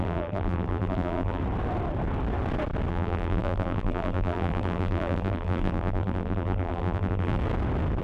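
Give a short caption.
Loud, steady rushing of wind buffeting the microphone, heaviest in the low end.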